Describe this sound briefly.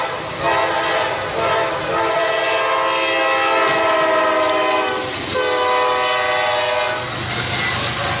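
Diesel freight locomotive's air horn sounding a chord of several notes in long blasts, one after another with brief breaks.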